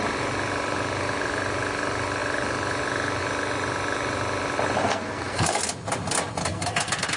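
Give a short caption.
Air ratchet with a deep-well socket running a nut down: a steady running drone.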